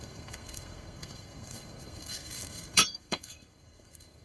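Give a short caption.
Cleaver chopping on a thick wooden chopping block.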